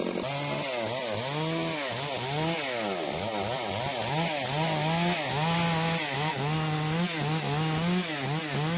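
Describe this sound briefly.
STIHL MS 382 two-stroke chainsaw ripping a log lengthwise under load.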